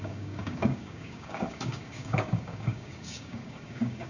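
Black plastic bucket knocking and scraping on a stone-tiled floor as a Labrador pushes it along with its head inside: irregular knocks about a second apart, with a louder clatter near the end.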